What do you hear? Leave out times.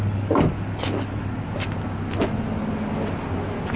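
Handling noise as someone climbs out of a car's back seat.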